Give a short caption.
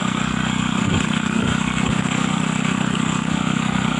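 Engine of the roofed motor vehicle being ridden, running steadily while it drives along, heard from on board with road and wind noise.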